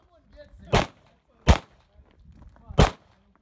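Five handgun shots fired in a stage run, each a sharp crack, unevenly spaced roughly a second apart.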